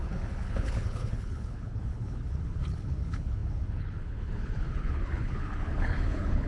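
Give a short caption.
Street traffic: motor vehicles running past.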